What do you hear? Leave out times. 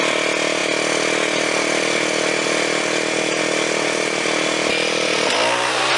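Woodland Mills portable band sawmill driven by a Kohler gasoline engine, running while the band blade saws through a log cant.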